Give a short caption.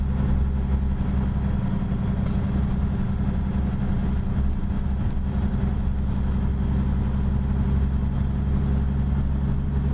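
2009 Kenworth T800 truck's diesel engine pulling steadily on the highway, heard from inside the cab, with a steady low drone.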